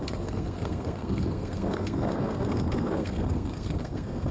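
Wind buffeting the microphone in a steady low rumble, with scattered irregular clicks and knocks.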